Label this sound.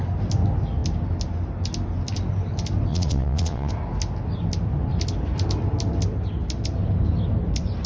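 hummingbird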